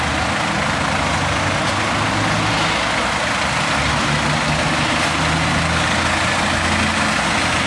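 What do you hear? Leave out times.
A Mazda Bongo Friendee's 2.5-litre turbo-diesel engine idling steadily.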